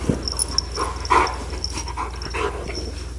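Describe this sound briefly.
Siberian husky play-wrestling with a cat: short, irregular dog noises and breaths, with a few soft knocks of bodies and paws on the carpet.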